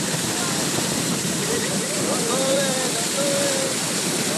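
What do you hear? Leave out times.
Steady rush of water along the hull of a moving boat, its bow wave hissing past the side.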